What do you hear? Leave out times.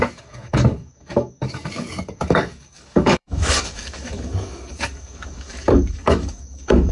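Irregular series of sharp knocks and thuds.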